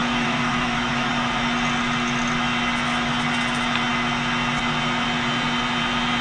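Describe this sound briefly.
Metal lathe running steadily, spinning a steel pin in its chuck while a 1/8-inch drill bit in the tailstock is fed in to drill a grease channel; a steady hum with a constant tone.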